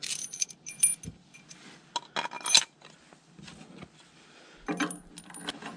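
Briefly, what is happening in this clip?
Small metal clinks of a washer and bolt being fitted.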